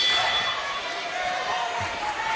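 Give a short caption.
Hall crowd noise with voices throughout.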